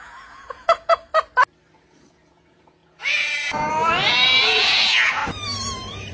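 A cat's long, drawn-out yowl lasting about two seconds, rising and wavering in pitch: a warning cry in a standoff with another cat.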